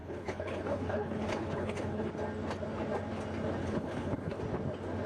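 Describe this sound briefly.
Diesel switcher locomotive No. 7318 running steadily as it rolls along the track, its engine drone heard from the open front platform, with the wheels clicking over rail joints throughout.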